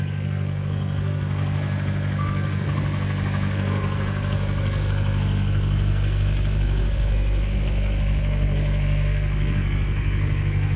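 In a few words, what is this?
vehicle engine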